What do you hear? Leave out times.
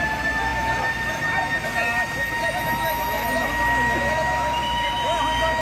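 Crowd voices over idling truck engines.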